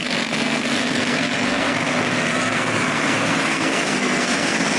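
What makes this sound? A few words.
kart engine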